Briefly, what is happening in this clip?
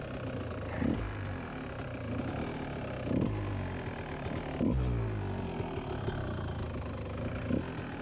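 Kawasaki KX125's 125 cc two-stroke single-cylinder engine idling.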